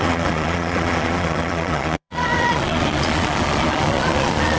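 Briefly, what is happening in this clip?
Parade street noise: a semi tractor's diesel engine running close by under crowd voices.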